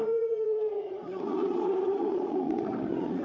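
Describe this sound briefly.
Film soundtrack of a massed body of Zulu warriors.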